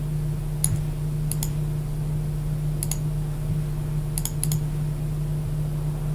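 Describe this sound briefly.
Computer mouse clicking irregularly, some clicks in quick pairs, over a steady low hum.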